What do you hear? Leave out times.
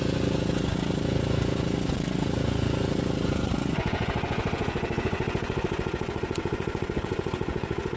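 Briggs & Stratton Intek 22 OHV V-twin lawn tractor engine running steadily.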